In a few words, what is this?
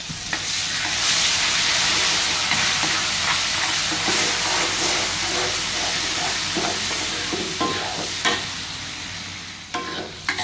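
frying food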